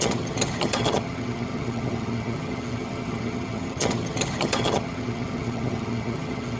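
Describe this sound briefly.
Slide projector running with a steady hum.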